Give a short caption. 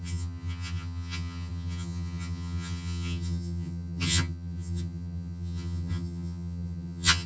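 Speedy OAA RC rock crawler with a VFD twin transmission and Vitavon Ryft portal axles, its electric motor and gear drivetrain humming steadily under load as it creeps up rock, with small clicks and scrapes of tyres and chassis on stone.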